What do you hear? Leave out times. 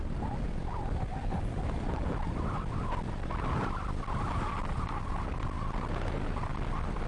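Kawasaki Ninja 650 motorcycle under way on the road: a loud, steady rush of wind on the microphone with the parallel-twin engine running underneath.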